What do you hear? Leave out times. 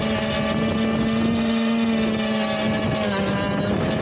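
FPV quadcopter's brushless motors and three-blade propellers whining loudly right next to the on-board camera, the pitch rising and falling with the throttle. The whine cuts off suddenly.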